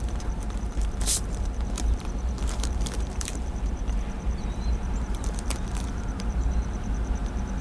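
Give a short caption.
Low, steady rumble of a distant approaching diesel freight train, with scattered crackles and faint short high chirps.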